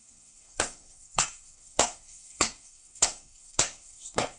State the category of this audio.
Sound effects > Objects / House appliances